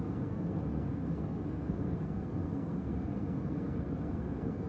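Steady low drone of a jet airliner in cruise, the engine and airflow noise heard inside the passenger cabin.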